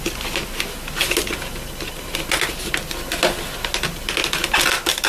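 Fingernails tapping and picking at a thick card pen box while prying its end flap open: scattered light clicks, coming thicker near the end.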